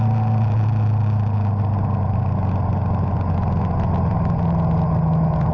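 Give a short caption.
Suzuki GSX-R1000 inline-four engine running on the move.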